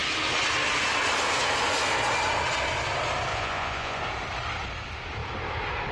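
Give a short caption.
Airbus A340-300's four CFM56 turbofan engines at takeoff thrust as the jet rolls down the runway and rotates.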